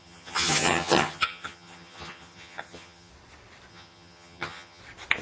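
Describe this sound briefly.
Antler and bone flintknapping tools being handled and shifted over a leather pad.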